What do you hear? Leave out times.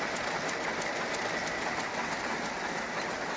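910SK towel rapier loom running at speed: a loud, steady, fast clatter of the loom's weaving mechanism.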